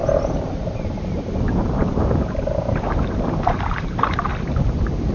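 Low steady rumble of wind buffeting an action-camera microphone on a kayak, with a run of short sharp clicks and ticks in the second half.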